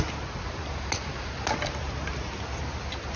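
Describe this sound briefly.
Firewood being split into kindling by hand.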